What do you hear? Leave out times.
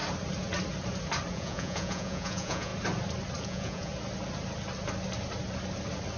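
A steady low hum under a noisy background, with scattered sharp clicks.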